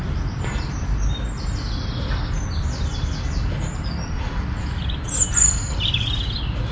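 Birds chirping in short repeated high notes, with a brighter, louder call about five and a half seconds in, over a steady low rumble.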